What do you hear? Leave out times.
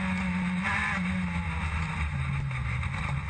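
Rally car engine running hard, heard from inside the stripped, caged cabin, its pitch rising and falling as the throttle and gears change.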